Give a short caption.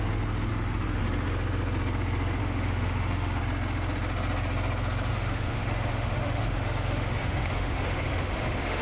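John Deere 2840 tractor's six-cylinder diesel engine running steadily.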